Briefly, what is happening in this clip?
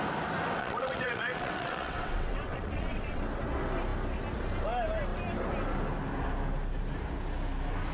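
A boat engine idling with a steady low hum.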